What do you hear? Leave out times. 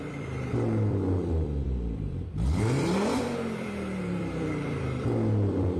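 Audi RS3 Sportback 8V's turbocharged five-cylinder engine revved while stationary, through an ARMYTRIX cat-back valvetronic exhaust. About six sharp blips, each climbing fast and falling slowly back to idle, with idling in between.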